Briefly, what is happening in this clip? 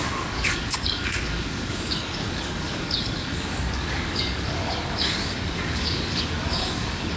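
Small birds chirping in short, repeated high notes over a steady background hum.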